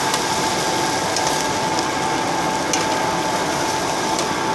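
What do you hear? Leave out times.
Marinated pork belly sizzling steadily on a round perforated metal tabletop grill, with a few sharp clicks of metal tongs against the grill plate, over a steady hum.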